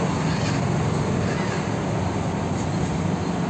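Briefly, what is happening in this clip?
Steady background room tone.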